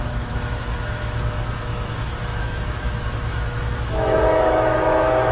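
Multi-chime air horn of an approaching Norfolk Southern freight locomotive, a rebuilt Dash 9-44CW (AC44C6M), over a steady low rumble. The horn is faint at first, then a loud horn chord begins about four seconds in and is held.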